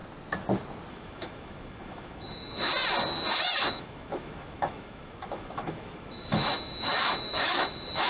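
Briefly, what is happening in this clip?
Cordless drill driving a screw in two short runs, its motor whining in surges as the trigger is pulsed.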